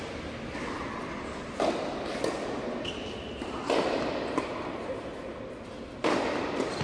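Tennis balls struck hard by rackets in a doubles rally, a few sharp pops about two seconds apart, each echoing in a large indoor hall. The loudest hits come about halfway through and near the end.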